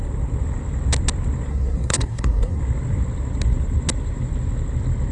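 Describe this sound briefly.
Waterfront night ambience, volume-boosted: a steady low rumble with many short sharp clicks scattered through it and a faint steady high tone.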